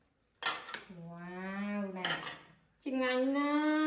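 Metal tongs and spatula clinking against a plate and wok twice. Between and after the clinks come two long held vocal notes from a person, the second higher and steady.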